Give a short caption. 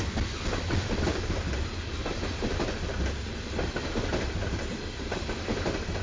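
Coal hopper cars of a freight train rolling past: a steady, loud rumble of steel wheels on rail, with repeated clicking and clacking as the wheels cross rail joints.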